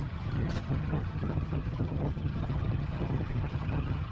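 Wind buffeting the camera's microphone on an open boat offshore: a steady, uneven low rumble.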